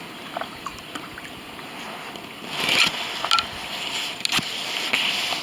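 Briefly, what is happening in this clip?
Small lake waves lapping, with a few sharp water slaps.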